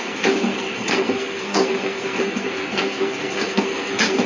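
Hand-cranked honey extractor spinning comb frames: the crank and gear mechanism ticks regularly, a little under twice a second, over a steady whir as the drum turns and flings honey out of the comb cells.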